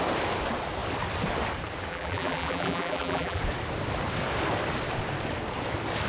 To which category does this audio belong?
Soundscapes > Nature